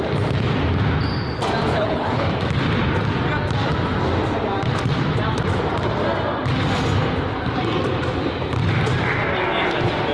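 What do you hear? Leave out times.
Several basketballs bouncing on a hardwood gym floor during shooting warm-ups, with players' voices mixed in and echoing around the gym.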